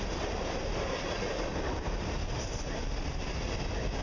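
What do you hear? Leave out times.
Freight cars (boxcars and covered hoppers) of a manifest train rolling past: the steady noise of steel wheels on the rails, with a few faint clicks.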